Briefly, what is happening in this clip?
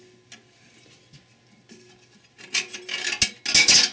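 A large screwdriver prying a large-diameter steel snap ring out of its groove in an aluminium Ford E4OD transmission case: irregular metallic scrapes and clinks of metal on metal.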